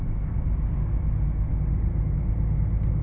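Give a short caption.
Volvo FH 540 truck's 13-litre six-cylinder diesel under way, a steady low drone of engine and road noise.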